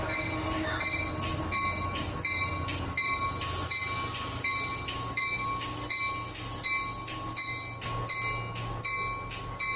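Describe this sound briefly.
Shoreline East push-pull commuter train rolling slowly into the station over a low, steady rumble, with a bell ringing in an even beat throughout.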